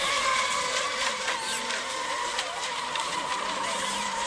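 Several electric RC racing boats running flat out together, their motors and propellers making overlapping high whines that waver up and down in pitch as the boats pass and turn.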